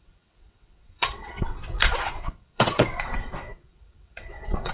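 Plastic laptop casing knocking and clattering against the bench as the laptop is picked up and turned over: a handful of sharp knocks starting about a second in.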